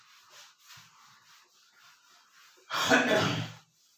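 A duster wiped across a whiteboard in quick, faint, repeated swishing strokes, erasing marker writing. About three seconds in comes a single loud cough from the man.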